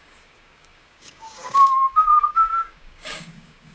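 A person whistling a short phrase of three or four notes that step upward, lasting about a second and a half, with a little breath noise around it.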